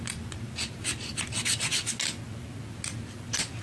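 Short, irregular scraping strokes on a flint rod as its black coating is scratched off, the strongest about two seconds in and again near three and a half.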